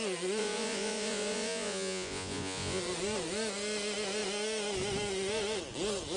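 String trimmer running at high speed with a steady buzz, its pitch dipping briefly and recovering several times as it loads up in the weeds or is eased off the throttle.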